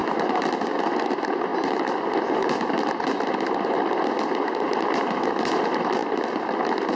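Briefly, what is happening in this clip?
Fireworks display.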